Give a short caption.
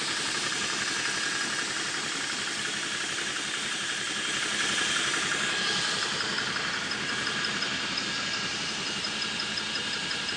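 Apolo 300 bar portable high-pressure air compressor running steadily while it fills a PCP air rifle, the pressure climbing toward 300 bar.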